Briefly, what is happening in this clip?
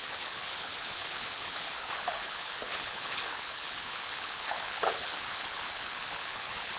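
Raw chicken pieces sizzling on hot oil and fried onion-tomato masala in a frying pan, just added: a steady hiss with a few faint crackles.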